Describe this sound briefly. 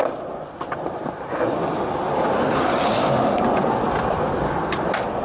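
Skateboard wheels rolling over rough concrete: a rumbling roll that swells and fades several times, broken by many sharp clacks of the board and wheels hitting cracks and joints.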